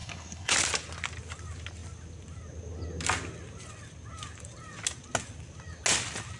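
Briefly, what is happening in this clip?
Machete chopping through tree branches: about ten sharp blows at uneven intervals.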